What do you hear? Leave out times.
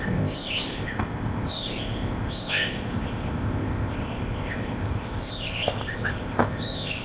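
Woodland birds calling.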